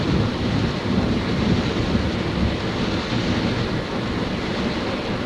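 Water jets from a Kleindienst Euro Combi rollover car wash spraying over the car, heard from inside the closed cabin as a steady, even rush of water with a low rumble.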